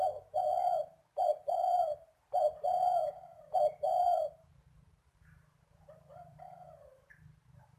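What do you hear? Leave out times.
Spotted dove cooing.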